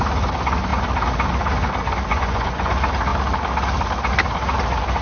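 Single-engine light propeller plane running: a steady low engine drone under a rush of propeller wash.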